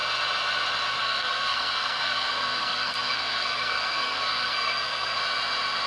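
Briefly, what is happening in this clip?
Diesel engine sound from the ESU sound decoder of a Roco H0 TEE RAm 'Edelweiss' model railcar, played steadily through the model's small speaker. It sounds thin, with little low end, and a faint steady high whine runs through it.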